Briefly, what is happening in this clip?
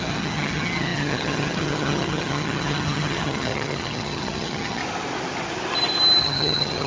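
Street traffic of motorbikes and scooters passing close by, a steady din of engines and tyres.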